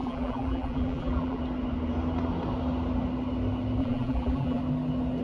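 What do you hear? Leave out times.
A car on the move: steady road and engine noise with a low rumble and a constant hum.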